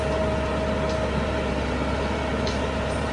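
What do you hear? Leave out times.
Komatsu D31EX crawler dozer's diesel engine running steadily as it works.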